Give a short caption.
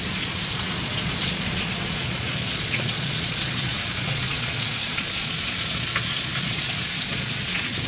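Oil sizzling and crackling steadily in a pan as food fries.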